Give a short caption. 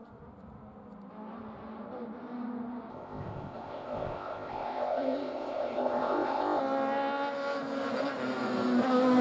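Autobianchi A112 hill-climb car's four-cylinder engine revving hard as it comes up the course, its note rising and growing louder through the gears.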